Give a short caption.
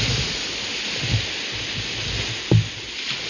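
Surf washing onto a sandy beach.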